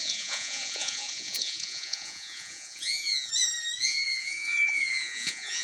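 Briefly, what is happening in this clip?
Beef stew simmering and sizzling in an aluminium pot on a charcoal stove, a steady high hiss.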